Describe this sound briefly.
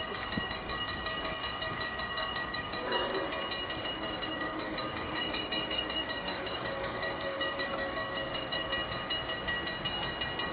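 Two fully mechanical level-crossing bells ringing with rapid, even strikes, warning that the crossing is closing for an approaching train.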